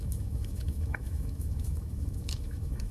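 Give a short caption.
Wood fire burning in a fireplace: a steady low rumble of flames with irregular sharp crackles and small pops from the burning logs.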